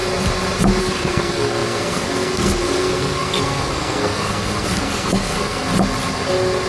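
A steady background hiss with three sharp knocks of a utensil against a cooking pot: one about a second in and two close together near the end.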